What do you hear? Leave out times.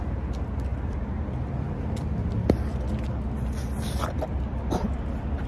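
Black bubble gum being blown and popped.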